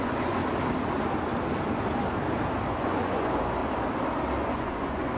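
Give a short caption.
Steady road traffic noise.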